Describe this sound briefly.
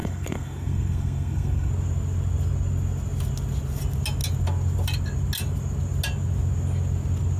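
Scattered small metallic clicks and clinks of the rear brake shoe hold-down spring, pin and gloved hands being worked to release the spring.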